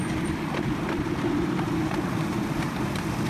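Miniature railway train rolling along its track: a steady low rumble with light, irregular clicks from the wheels on the rails.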